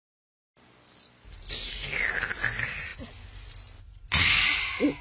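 Crickets chirping in high, repeated chirps over a soft hiss of background noise. A few short low sounds come near the end.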